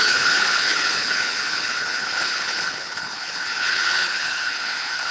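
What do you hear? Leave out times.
Racing sidecar outfit's engine under hard acceleration on track, its pitch climbing steadily and dropping back again and again with the gear changes and braking, over a heavy rush of wind on the onboard microphone.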